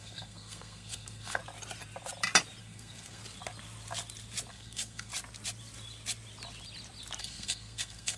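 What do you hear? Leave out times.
Kitchen knife cutting on a thick wooden chopping board.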